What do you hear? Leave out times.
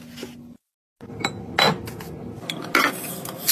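A run of close-up restocking sounds: sharp clicks, taps and knocks of glass jars, lids and clear plastic canisters being handled and filled.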